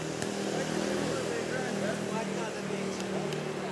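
A steady engine drone, with faint voices over it.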